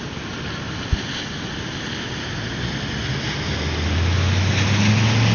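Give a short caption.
Rainy-day street ambience: a steady hiss of rain and wet traffic.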